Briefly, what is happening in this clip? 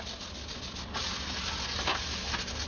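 Stainless steel plates clinking and clattering against each other as they are scrubbed and handled at a sink.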